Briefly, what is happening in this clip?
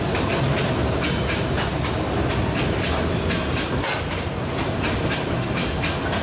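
Loaded freight hopper wagons rolling steadily past close by, their steel wheels clicking over the rail joints in a continuous clickety-clack.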